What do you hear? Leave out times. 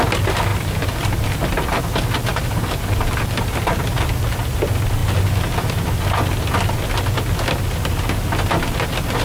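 Light rain falling on a 2001 Pontiac Grand Prix, heard from inside the car: a steady patter with many scattered sharper drop impacts, over a steady low hum.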